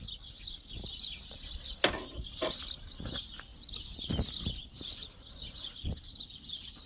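Small birds chirping continuously, with a few short knocks and thumps here and there.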